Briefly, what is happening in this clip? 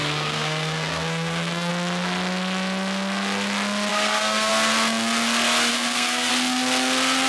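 Porsche 991 Carrera flat-six engine breathing through a Fabspeed Valvetronic aftermarket exhaust on a chassis dyno pull.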